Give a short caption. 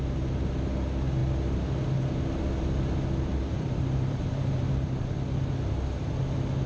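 A Citabria light aircraft's piston engine and propeller droning steadily in flight. The drone is a low, even hum over a constant rush of air noise.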